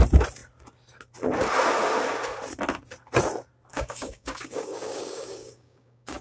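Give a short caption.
A latex heart balloon being blown up by mouth.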